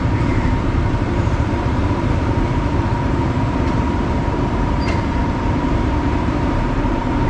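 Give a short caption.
Steady city street traffic noise, with the running engines of nearby motor vehicles and a constant hum.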